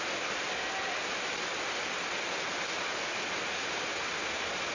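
Heavy rain pouring down steadily, a loud, even hiss.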